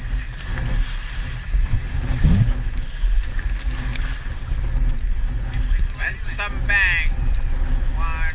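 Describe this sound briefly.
Small aluminium fishing boat under way through choppy sea: a steady motor whine over a heavy rumble of wind on the microphone and the hull slapping the waves.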